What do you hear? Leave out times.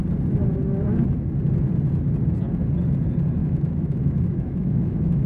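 Cabin noise of a Boeing 737-800 at takeoff power through liftoff and initial climb: a steady, loud, low rumble of its CFM56-7B turbofan engines and rushing air.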